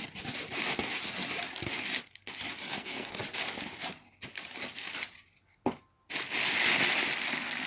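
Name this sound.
packing paper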